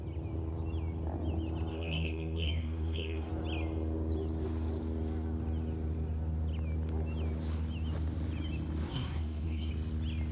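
Steady low buzzing hum of insects, with a bird giving a run of short, quick chirps over it, and a few brushes of footsteps through grass.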